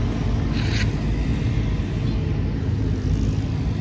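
Steady low outdoor rumble, with a brief rustle about a second in.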